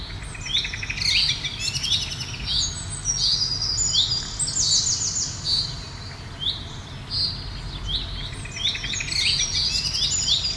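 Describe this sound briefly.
Rose-ringed parakeets calling in repeated runs of high, shrill chirps and squawks, over a low background rumble.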